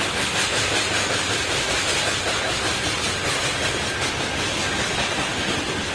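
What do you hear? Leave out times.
Freight train of tank cars rolling past: steady rumble and clatter of steel wheels on the rails, with a faint, high, steady tone above it.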